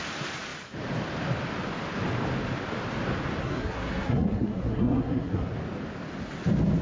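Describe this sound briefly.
Steady heavy rain from a summer thunderstorm.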